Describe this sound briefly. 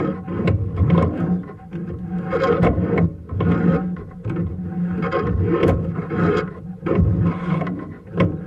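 Sewer inspection camera's push cable being drawn back out of the pipe.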